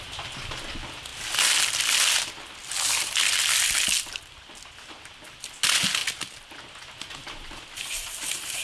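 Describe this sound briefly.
Food frying in hot oil in an iron wok, sizzling and crackling.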